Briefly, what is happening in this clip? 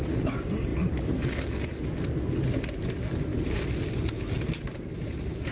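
Running noise of a locomotive-hauled passenger train heard from inside the coach: a steady, loud rumble of wheels on the track.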